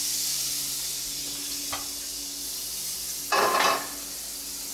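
Food sizzling steadily in a frying pan on the stove, with a short louder clatter of a utensil against the pan about three seconds in.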